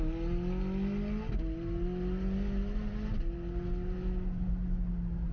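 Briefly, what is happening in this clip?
McLaren 600LT Spyder's twin-turbo V8 heard from inside the car.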